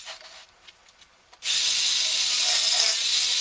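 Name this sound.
power drill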